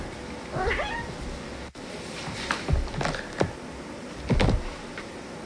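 A domestic cat meows once, briefly, about half a second in. Several soft thumps and knocks follow, the loudest near the end.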